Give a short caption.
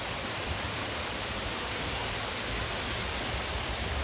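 Stream water rushing steadily, with a low rumble underneath.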